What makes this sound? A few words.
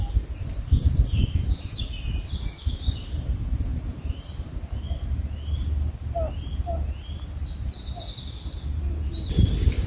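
bird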